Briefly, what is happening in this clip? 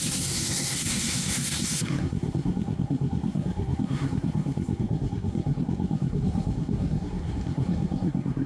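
Air compressor motor running with a steady rapid chugging pulse.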